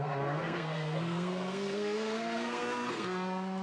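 Hill-climb race car accelerating out of a hairpin, its engine note climbing steadily, then dropping abruptly about three seconds in at an upshift before it pulls on up the hill.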